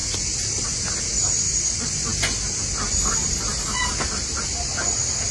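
Chickens clucking now and then, faintly, over a steady high-pitched hiss.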